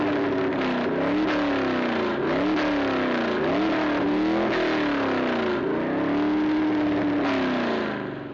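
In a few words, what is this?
car engine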